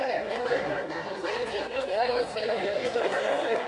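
Several women's voices chattering at once, talking over one another.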